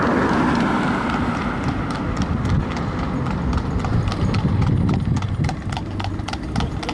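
Welsh cob's shod hooves clip-clopping on tarmac at a steady trot as it pulls a sulky. The hoofbeats grow clearer as a car's noise fades over the first two seconds.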